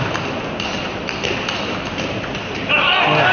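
Table tennis ball clicking off bats and table in a string of sharp, irregular hits during a rally. About two and a half seconds in, a loud burst of shouting and cheering rises and cuts off suddenly.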